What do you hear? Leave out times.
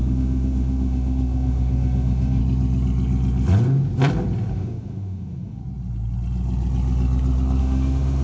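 GM LS3 6.2-litre V8 idling steadily.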